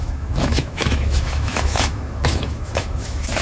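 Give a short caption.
Paper banknotes rustling, crackling and snapping as they are handled and sorted in the hands, with irregular sharp clicks. A few brief high gliding calls sound faintly in the background.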